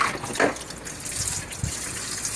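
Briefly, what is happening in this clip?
Hands working a car's fuel pump module loose from the fuel tank opening: irregular clicks, knocks and scrapes of plastic and metal parts.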